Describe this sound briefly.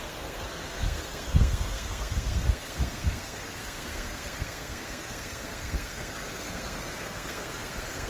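Steady outdoor hiss of wind and water with no bird call heard.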